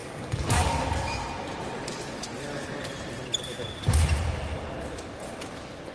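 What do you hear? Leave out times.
Fencers' footwork on the piste in a large, echoing sports hall: several sharp stamps and thuds of lunging and advancing feet, with brief high shoe squeaks, over a murmur of background voices.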